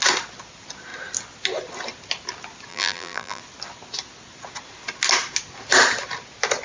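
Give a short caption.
Scissors snipping and clicking at stiff plastic blister packaging, with rustling and crackling as the pack is worked open.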